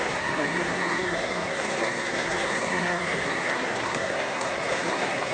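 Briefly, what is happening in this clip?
Shark Professional Lift-Away upright vacuum cleaner running over carpet: a steady motor whine over a constant rush of suction.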